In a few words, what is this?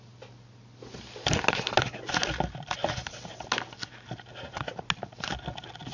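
keyboard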